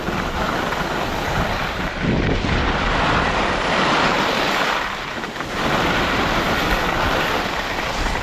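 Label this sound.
wind and skis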